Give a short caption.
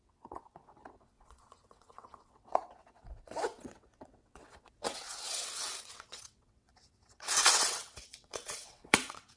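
Hands handling small plastic containers: clicks of lids and cases being opened and set down, with crinkling rustles of plastic.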